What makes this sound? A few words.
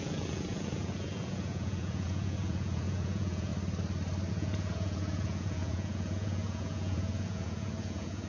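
engine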